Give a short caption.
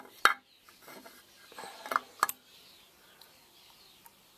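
Metal compressor parts being handled.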